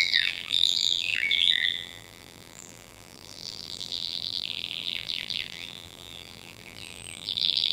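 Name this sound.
bird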